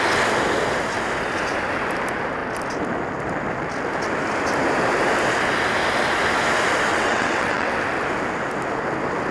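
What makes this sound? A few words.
wind noise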